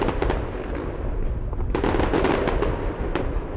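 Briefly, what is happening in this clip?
Fireworks display: rapid crackling and popping of aerial shells bursting.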